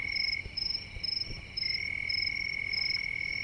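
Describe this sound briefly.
Dusk chorus of calling insects.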